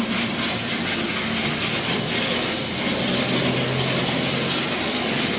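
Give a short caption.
Marx Commodore Vanderbilt toy locomotive's small electric motor running steadily as it travels around tinplate track.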